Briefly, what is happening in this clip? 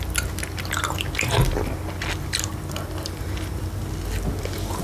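A person chewing and biting food close to the microphone, with many irregular sharp mouth clicks.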